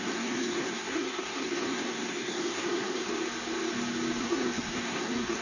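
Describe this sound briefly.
Abrasive blast gun in a blast cabinet hissing steadily as it strips paint and rust from a pressed-steel toy truck cab, with a steady low hum underneath.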